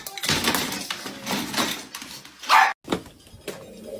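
A dog pulling at the wire door of a plastic pet carrier, rattling and clattering it, with one short loud sound near the end of the clatter. After a brief cut it goes quieter, with a faint steady hum.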